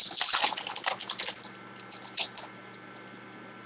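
Trading card pack wrapper crinkling and tearing as the pack is opened: a rapid crackle that stops about one and a half seconds in, followed by a few light ticks.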